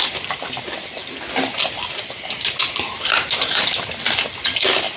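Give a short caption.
Close-up eating sounds: chewing and biting raw salad greens, heard as irregular short crunches and crinkles.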